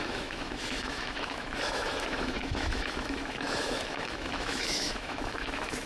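Santa Cruz Megatower mountain bike riding down loose, rocky dirt singletrack: the knobby tyres crunch over gravel, with many small clicks and rattles from the bike. A brief louder rush comes about five seconds in.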